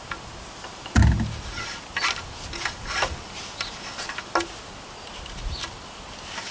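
Rope being hauled and wrapped around crossed poles as the tightening turns of a lashing are drawn in: rustling and scraping of cord against the poles and hands. There is a loud, deep thump about a second in, and several short scrapes follow.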